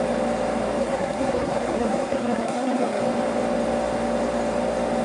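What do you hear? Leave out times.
Steady machine hum: a constant drone with a few steady tones over an even hiss, unchanging throughout.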